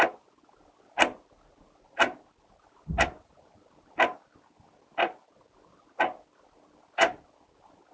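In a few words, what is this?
clock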